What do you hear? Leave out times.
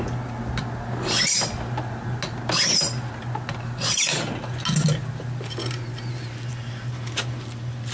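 A file rasping across a brass impressioning key in a few short strokes, taking down the first cut position. A steady low hum runs underneath.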